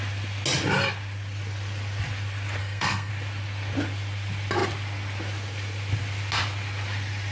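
A metal spoon stirring sliced courgettes in a frying pan, clacking against the pan about five times, the loudest about two and a half seconds in. Under it is a faint sizzle as the courgettes cook down and their water evaporates.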